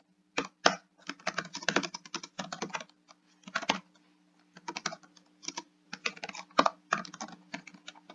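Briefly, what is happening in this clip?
Typing on a computer keyboard.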